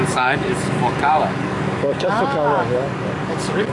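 People talking in conversation over a steady low hum.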